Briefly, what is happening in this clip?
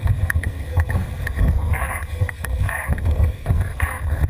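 Heavy wind rumble on the microphone over the rush and splash of water along a Cherub sailing dinghy's hull, rising and falling unevenly as it sails fast through spray.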